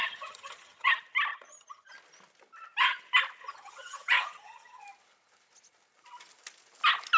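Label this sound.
dog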